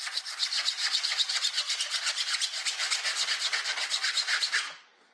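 Single-edge razor blade held upright and scraped quickly back and forth over cured fibreglass resin, in rapid, even strokes. It shaves the hardened resin coat down to a smooth surface, taking it off as a flaky powder rather than cutting into the cloth as sanding would. The scraping stops about four and a half seconds in, then one more stroke comes near the end.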